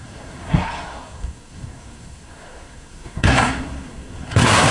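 A bicycle being shoved off a bed: a light thump, then two loud crashes and a clatter as it hits the floor, the second one the loudest.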